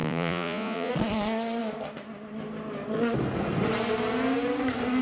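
Ford Fiesta WRC rally car's turbocharged 1.6-litre four-cylinder engine revving up hard as it accelerates out of a hairpin, pitch climbing then dropping at a gear change. About three seconds in, a second World Rally Car, a Hyundai i20 WRC, is heard, its engine revving up and down.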